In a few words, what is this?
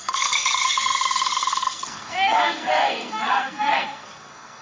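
voices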